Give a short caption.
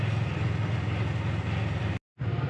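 Motorcycle engine running steadily while riding, heard from the bike's onboard camera.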